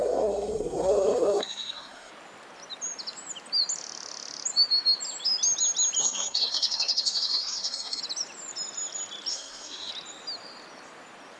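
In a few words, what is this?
hummingbird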